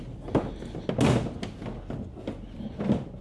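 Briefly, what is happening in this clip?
Handling noise as a power cable is fed through a through-hole fitting in a plastic kayak hull: a string of light knocks and rustles.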